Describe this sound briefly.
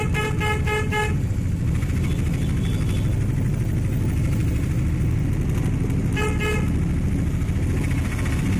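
A motor vehicle's engine runs steadily while driving, heard from inside the cab.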